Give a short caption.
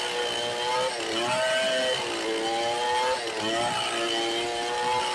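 Stihl 070 two-stroke chainsaw running at full throttle while rip-cutting lengthwise along a red meranti log.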